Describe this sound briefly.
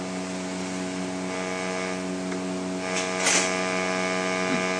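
Guitar's lowest string sustained by an EBow, a steady tone rich in overtones, held in tune at F sharp (about 92.5 Hz) after a stepper motor has turned the tuning peg.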